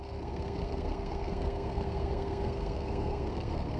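Ducati Diavel's L-twin engine running at cruising speed, heard from a bike-mounted camera together with wind rush. The steady drone swells over the first second, and a steady hum in it drops away shortly before the end.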